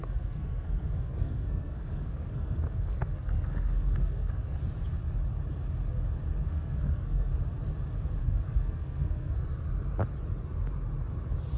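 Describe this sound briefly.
Steady low rumble of a car driving on a snow-covered road, engine and tyre noise heard from inside the cabin, with a few faint brief swishes of the windshield wipers.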